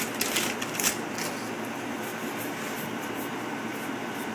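Yu-Gi-Oh! trading cards being slid through the hands, with a few soft clicks and rustles in the first second or so, then only a faint steady hiss.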